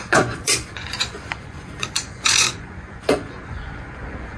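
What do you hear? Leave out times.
Irregular clicks and metallic taps as the hinged plastic protective cover on a fire alarm pull station is flipped open and a screwdriver is worked against the station's metal faceplate, about a dozen sharp knocks in all.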